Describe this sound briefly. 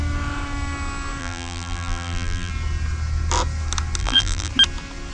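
Electric motor and propeller of a small sub-250-gram RC foam plane in flight, a thin whine whose pitch falls slowly as it passes, over a low steady rumble.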